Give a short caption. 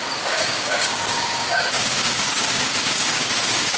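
Footsteps through dry leaf litter and twigs.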